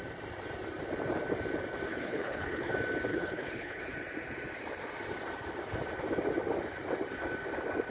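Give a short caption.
Great Western Railway Intercity Express Train running on its underfloor diesel engines as it departs, with engine drone and wheel-on-rail rumble.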